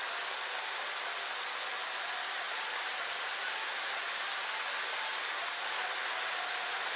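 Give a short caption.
Rain falling steadily, an even hiss.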